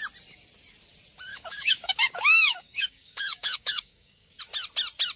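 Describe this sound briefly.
Ringneck parakeets screeching.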